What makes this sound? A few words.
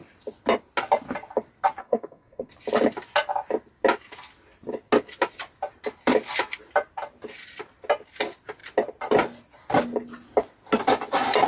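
handling noise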